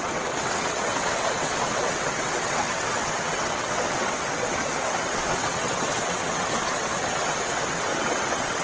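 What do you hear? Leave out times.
Shallow rocky river flowing steadily over and around boulders, a constant even wash of water.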